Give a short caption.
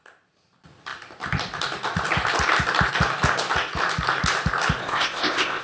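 Audience applause.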